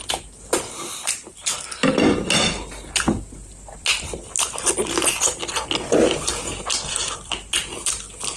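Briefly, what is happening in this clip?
Close-miked chewing and biting of chicken feet and rice, with many small sharp clicks and crunches.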